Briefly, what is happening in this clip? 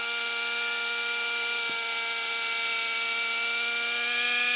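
Align T-Rex 600 nitro RC helicopter's two-stroke glow engine and rotor head running steadily while on the ground.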